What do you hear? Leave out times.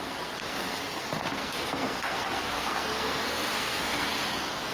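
Steady city street noise, mostly passing traffic, with a few scattered knocks and clatter.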